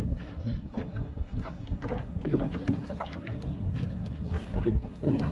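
Wind buffeting the microphone, with choppy water lapping and slapping irregularly against the aluminum boat's hull.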